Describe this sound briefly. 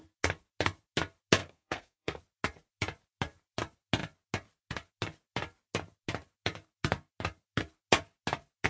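Fast footsteps on hollow metal.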